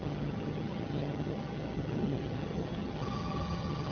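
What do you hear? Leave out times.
Jet airliner noise: a steady loud rush with thin high-pitched whines over it, the mix changing abruptly a few times.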